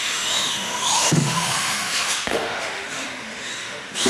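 R/C monster truck's motor whining up and down in pitch as the truck is throttled on and off, with a single sharp knock about two and a half seconds in.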